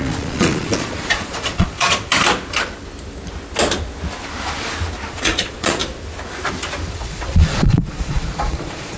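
Sharp clicks and knocks from people moving about a small hotel room and handling things. A heavy thud comes about seven and a half seconds in.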